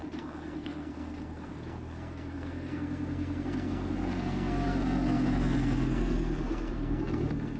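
A box truck driving past on the road, its engine getting louder to a peak about four and a half to five and a half seconds in and then fading away.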